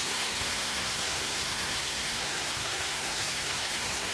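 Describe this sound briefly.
Water from a fountain pouring in a thin sheet over concrete ledges and splashing into a shallow basin, a steady, unbroken rush of falling water.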